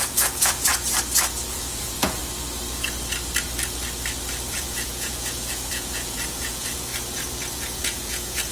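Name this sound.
spice grinder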